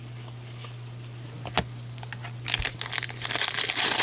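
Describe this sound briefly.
Foil wrapper of a Series 2 hockey card pack being torn open and crinkled by gloved hands. A few crackles come first.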